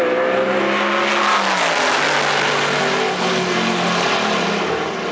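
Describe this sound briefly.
V8 drag racing car going past the finish line at full throttle, about 185 mph.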